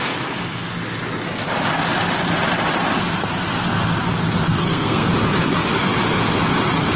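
Floodwater rushing across a road: a loud, even rushing noise, with a low steady engine hum underneath. It cuts off abruptly at the end.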